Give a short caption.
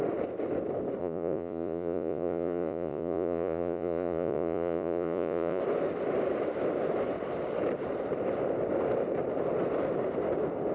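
Steady rumble of an LDE2100 (060-DA) diesel-electric locomotive's Sulzer engine as it hauls an intermodal container freight train toward the microphone.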